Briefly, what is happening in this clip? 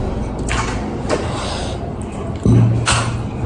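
Sounds of eating by hand: chewing and the fingers working rice on a plate.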